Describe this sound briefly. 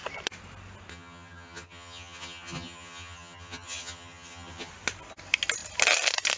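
Firewood crackling in a clay stove, with scattered sharp pops.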